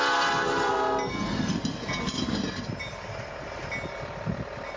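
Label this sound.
train horn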